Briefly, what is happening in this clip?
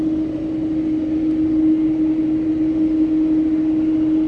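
Jet engines of a Boeing 787-9 airliner running at taxi power as it rolls slowly along the runway: a steady hum with one held tone that swells and eases slightly now and then.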